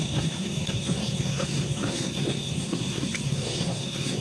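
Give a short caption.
Steady high-pitched insect chirring.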